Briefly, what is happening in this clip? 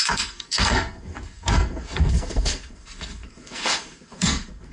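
Torque wrench working a nut on a classic Mini's front swivel assembly up to 110 Nm: a string of irregular sharp clicks and knocks.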